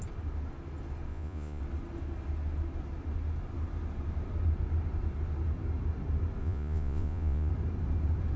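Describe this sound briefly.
Cabin noise of a Jaguar I-Pace electric SUV driving at road speed: a steady low rumble of tyres and road.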